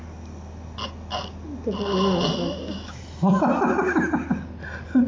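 A person blowing hard into a drinking straw pushed through a plastic bottle's cap, a breathy, strained blow, followed by a burst of laughter.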